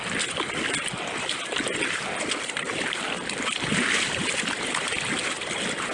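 Kayak paddle blades dipping and pulling through the water in alternating strokes, with splashing and dripping from the blades.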